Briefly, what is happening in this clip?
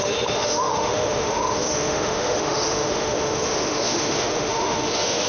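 Steady high-pitched insect chorus.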